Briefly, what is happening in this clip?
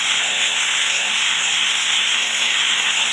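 Homemade compressed-air sandblasting nozzle blasting fine sieved sand onto a turbine rotor's blades to strip their coating: a loud, steady hiss of air and sand over a faint steady hum.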